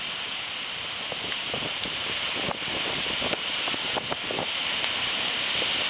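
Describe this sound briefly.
Heavy typhoon surf breaking steadily along the shore under strong wind.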